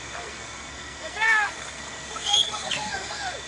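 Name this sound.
building fire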